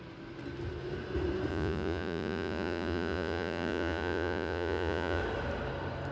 Soundscapes > Urban
Tram passing Recording 31
Train, Rail